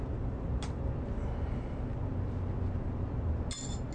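Metal hand tools clinking as they are moved about on the floor, with one bright, ringing metallic clink near the end, over a steady low hum.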